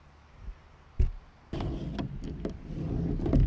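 A single thump as a handheld microphone is set down on a plastic folding table, then rustling and clicking as a plastic water bottle is handled on the tabletop.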